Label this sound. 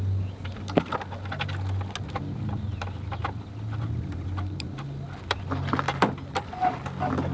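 wire handling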